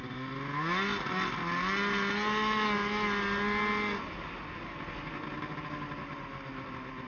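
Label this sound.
snowmobile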